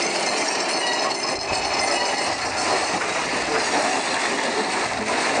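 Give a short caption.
Big Thunder Mountain Railroad's mine-train roller coaster running along its track, the cars clattering and rattling steadily.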